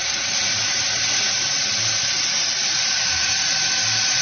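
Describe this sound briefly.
Doosan Puma 700XLY CNC lathe cutting a large metal workpiece under flood coolant: a steady hiss of coolant spray with a constant machine whine underneath.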